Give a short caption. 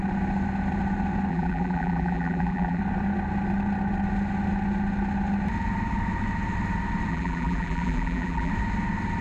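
Cruiser motorcycle engine running at a steady cruising speed, heard from the bike itself with road and wind noise.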